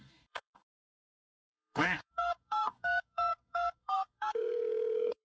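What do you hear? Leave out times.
Touch-tone telephone dialing.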